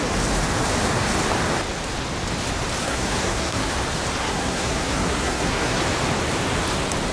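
Black Sea surf washing onto a pebble beach: a steady rushing noise.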